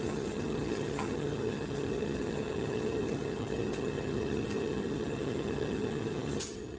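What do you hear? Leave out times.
Steady hum of a refrigerator running with its door open, holding one mid-pitched tone. A plastic paddle scrapes and clicks a few times against ice in a bucket of partly frozen beer, scooping out ice to concentrate it.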